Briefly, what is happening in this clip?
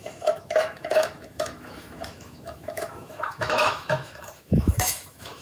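Scale-model Citroën C4 Cactus handled on a hard stone-like worktop: light clicks, small knocks and rattles as it is moved and lifted.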